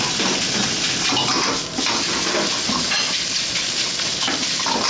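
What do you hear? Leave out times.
A metal ladle scraping and knocking against a wok as fried rice is stir-fried and tossed over a gas burner, over the hiss of frying.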